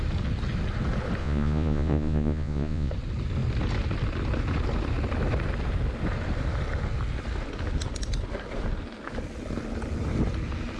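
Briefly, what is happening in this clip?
Wind rushing over the microphone of a camera on a mountain bike descending fast, mixed with the tyres running over dry dirt and the bike rattling.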